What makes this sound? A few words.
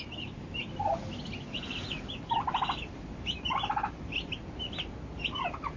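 turkey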